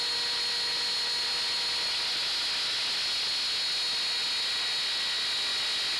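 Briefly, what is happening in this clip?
Wood router running at full speed with a steady high whine while its bit cuts curved grooves into a wooden board.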